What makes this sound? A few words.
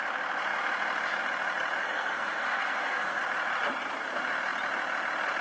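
tractor engine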